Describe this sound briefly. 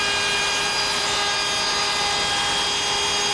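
CNC Shark router's spindle running and its bit routing a pocket in wood.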